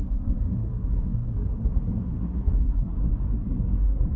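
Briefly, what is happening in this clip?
Car driving: a steady low rumble of road and engine noise that does not let up.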